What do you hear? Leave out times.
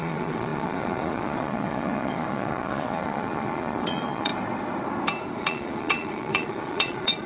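A farrier's hammer striking a red-hot horseshoe on an anvil.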